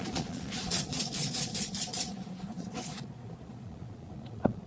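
Aerosol spray paint hissing in a quick run of about six short bursts through a bee stencil laid on a plywood top, then one more short burst.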